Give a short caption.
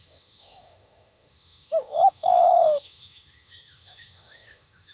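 Spotted dove cooing.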